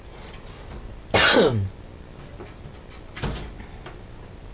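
A person coughs once, loudly and briefly, about a second in; a softer short huff of breath follows about two seconds later.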